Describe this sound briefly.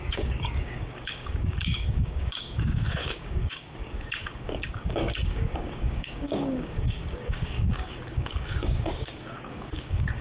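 A person chewing and biting into ripe pineapple chunks, with irregular mouth clicks and soft crunches.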